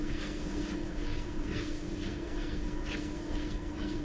Luttons, UK - wind turbine ...
wind turbine ... lavalier mics in a parabolic ...
Malton, UK, 9 January 2017